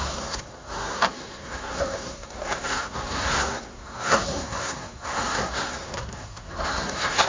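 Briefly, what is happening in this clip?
Chainsaw recoil starter's coiled steel spring being wound by hand back into the starter housing: quiet, irregular small scrapes, rubs and clicks as the coils are pressed down.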